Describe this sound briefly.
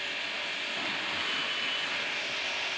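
Pressure washer running steadily while washing a motorcycle: a constant motor hum under the hiss of the water jet.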